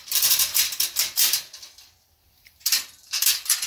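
Metal clicks and rattles of a heavy-duty steel dog crate's slide-bolt door latch being worked and the grid door moving. There is a quick run of clicks, a pause of about a second, then a short second run.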